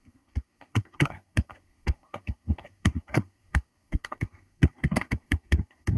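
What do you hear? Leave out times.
Stylus tapping and clicking against a pen tablet during handwriting.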